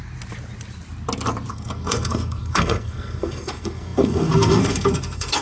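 Keys jangling and handling noise as the trunk of a 1966 Ford Fairlane is unlocked, with a few sharp clicks, the strongest about halfway through, then a short creak a little before the end as the lid swings up.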